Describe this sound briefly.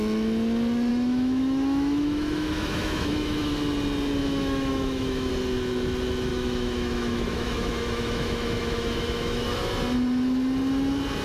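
Onboard sound of a 2008 Yamaha R1's inline-four engine at track speed, over steady wind noise on the microphone.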